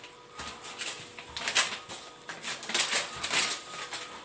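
Payasam boiling vigorously in an aluminium pot, bubbling with irregular pops and sputters, several in quick succession around the middle. A faint steady hum runs underneath.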